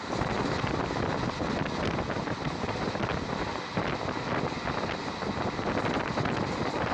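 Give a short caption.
Passenger train running at speed, heard from an open coach door: a steady rush of air and track noise, with frequent sharp clicks from the wheels on the rails.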